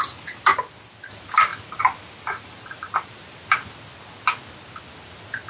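Paint squeezed from a plastic squeeze bottle into a cup: faint, irregular clicks and small squelches, roughly one or two a second.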